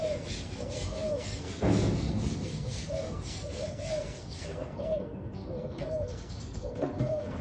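Spotted doves cooing over and over in short, closely spaced phrases. Wind buffets the microphone underneath as a low rumble, with a strong gust about one and a half seconds in.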